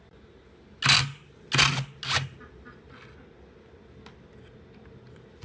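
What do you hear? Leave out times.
Clusters of sharp clicks, knocks and scrapes from hand-dismantling an old rusty aerator pump: metal and plastic parts and a screwdriver knocking and prying against the pump housing and the wooden workbench.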